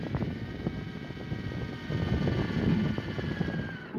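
Electric drill boring a hole through the metal lid of a tool box with a twist bit: a steady motor whine over grinding chatter from the bit cutting the metal. The whine sags in pitch and stops near the end.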